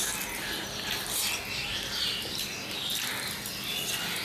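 Close-miked eating sounds of two people eating rice and curry by hand: chewing, lip-smacking and fingers mashing rice against the plates, a steady run of small wet clicks.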